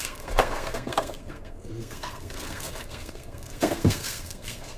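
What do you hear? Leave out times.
Packaging being crinkled and rustled close to the microphone.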